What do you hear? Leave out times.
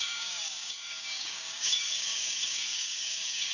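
Steam locomotive venting steam.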